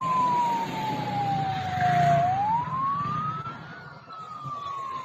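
Emergency vehicle siren wailing: one tone sliding slowly down, then up, then down again, over a low traffic rumble.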